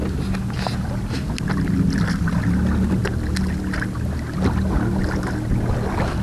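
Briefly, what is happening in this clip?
Boat's motor humming steadily.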